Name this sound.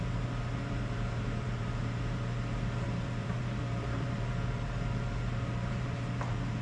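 power drill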